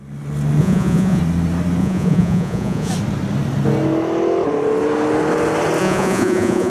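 Sports car engine running hard, with a low note for the first half that changes to a higher, slightly rising note about halfway through. It fades in at the start and fades out at the end.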